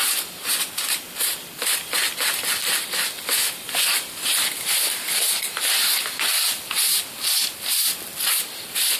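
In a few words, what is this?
sponge on paper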